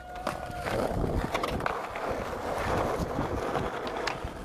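Skateboard wheels rolling over rough concrete and asphalt, a continuous gritty rumble that swells in the middle, with a sharp knock near the end.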